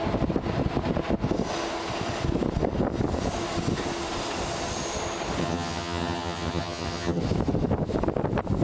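Shin-Keisei 8800 series electric train pulling away from the station and gathering speed. It runs steadily, with a faint high whine partway through and the wheels rattling over the track near the end.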